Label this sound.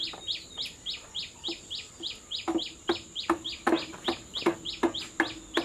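hammer and chisel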